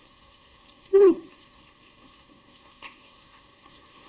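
Cowboy steak sizzling on a piping hot grill plate: a steady frying hiss. A man's short "woo" cuts in about a second in.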